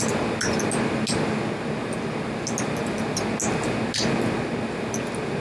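Computer keyboard typing: faint, irregular key clicks, with one louder click about four seconds in.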